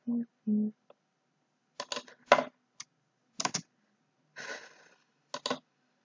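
Computer keyboard keys pressed one at a time, a dozen or so separate keystrokes spaced irregularly from about one and a half seconds in, as stray spaces are deleted and lines are split in a document. A brief hummed "mm" from a person comes at the very start.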